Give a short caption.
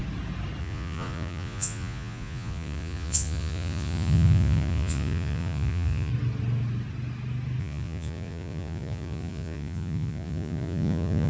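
Nail clipper snipping fingernails: about five sharp, short clicks at irregular intervals, with a few fainter ones between. A steady low rumble runs underneath.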